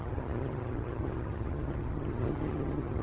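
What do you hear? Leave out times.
Steady road noise of a car being driven: a low rumble of engine and tyres on the pavement with a hiss of tyre and air noise above it.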